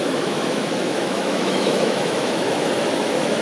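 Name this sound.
ambient noise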